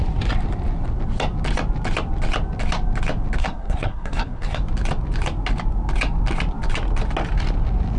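A deck of oracle cards being shuffled by hand: the cards snap against each other in quick, irregular clicks, a few a second.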